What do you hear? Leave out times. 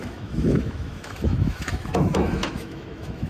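A series of dull thumps and knocks with sharp clicks between them as the bonnet of a 2001 Nissan Patrol is unlatched and handled open.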